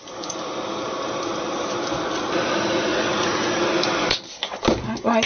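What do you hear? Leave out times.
A few sharp clicks and knocks of tools being handled.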